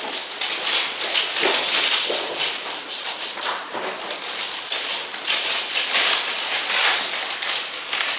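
Newspaper lining a puppy pen rustling and crinkling under the paws of a mother dog and her puppies as they move about, a quick, irregular scratchy patter.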